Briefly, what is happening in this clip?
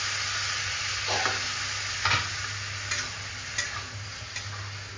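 Water poured into a hot metal kadai of frying chicken and onions, hissing and sizzling loudly, while a metal spatula scrapes and knocks against the pan as the mixture is stirred.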